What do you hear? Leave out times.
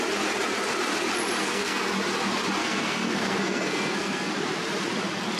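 Steady rush of running water, even throughout.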